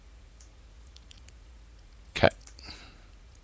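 A single sharp computer mouse click about two and a half seconds in, made in cutting a selected section out of the edit timeline. A faint steady low hum runs underneath, with a few faint ticks before the click.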